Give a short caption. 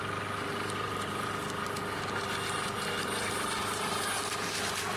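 Electric RC speedboat's motor running steadily across the water, a drone with a few constant tones.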